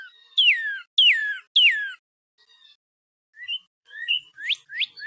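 Northern cardinal singing: four slurred whistles, each falling steeply in pitch, then after a short pause a faster run of short upswept notes, about four a second, starting near the end.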